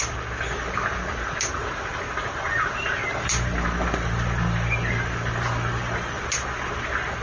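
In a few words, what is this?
clicks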